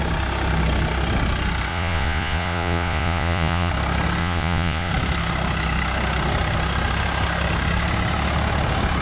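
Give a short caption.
Swaraj 744 FE tractor's three-cylinder diesel engine running steadily under load while pulling a seven-tine cultivator through dry soil.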